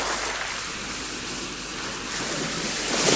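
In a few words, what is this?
ocean waves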